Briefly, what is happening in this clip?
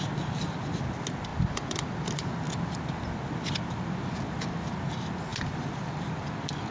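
Small clicks and taps of a shed reindeer antler being turned and fingered in the hands.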